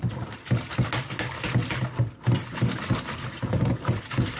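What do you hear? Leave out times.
Raw oysters being washed in a plastic colander dunked and swished in a stainless steel basin of water.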